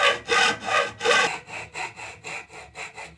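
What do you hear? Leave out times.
Hand hacksaw cutting notches in plywood.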